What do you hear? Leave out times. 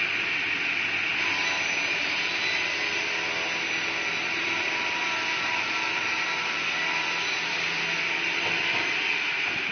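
Log sliding table circular saw running steadily, sawing through a log as it is pushed along the carriage past the blade.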